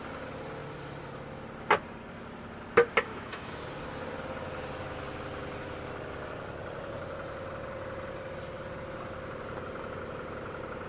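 Toyota Hilux 2GD four-cylinder turbodiesel idling steadily, warmed up and left running for an automatic transmission fluid level check. A few sharp clicks come about one and a half and two and a half seconds in.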